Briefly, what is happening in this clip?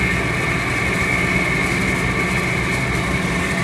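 Home-made chilled-water fan coil unit running.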